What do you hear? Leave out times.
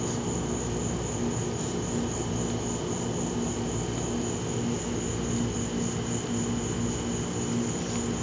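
Night insects trilling steadily, two high pulsing tones that keep an even beat, over a steady low hum. A few faint ticks come through.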